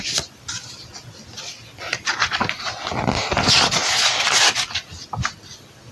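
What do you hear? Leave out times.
Pages of a comic annual being turned by hand.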